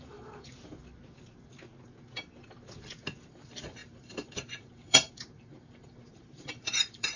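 A fork clinking and scraping on a plate during a meal of fried chicken, in scattered light clicks. One sharp clink stands out about three-quarters of the way through, and a quick run of small clinks comes near the end, over a faint steady low hum.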